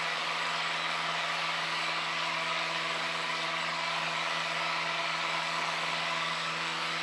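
Piper Cherokee's single piston engine and propeller running at climb power just after takeoff, heard inside the cabin as a steady, even drone.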